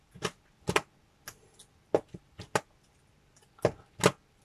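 Upper Deck MVP hockey trading cards being leafed through by hand: a string of light clicks and snaps as the cards slide and tap against each other, about ten at irregular intervals.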